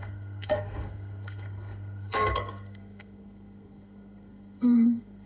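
A metal potato masher knocking and clinking against a stainless steel pot while squash and potato soup is mashed, with a few scattered strikes. The loudest strike comes about two and a half seconds in and rings briefly.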